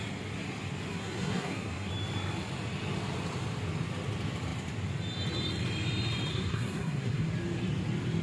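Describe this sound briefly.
Road traffic of cars and motorcycles passing, their engines running steadily.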